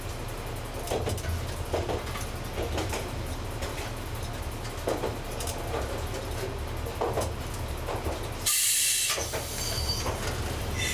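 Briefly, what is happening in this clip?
Isumi 200-type diesel railcar running, heard from inside the cab: a steady low engine drone with scattered rail-joint clicks.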